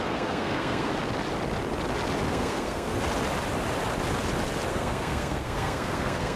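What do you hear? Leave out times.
Steady, loud rush of wind over the onboard camera's microphone on a foam RC model plane in flight.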